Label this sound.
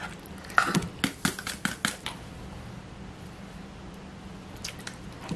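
tap water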